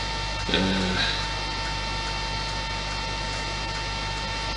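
Steady electrical mains hum with a thin high tone running over it. A brief voice-like murmur comes about a second in.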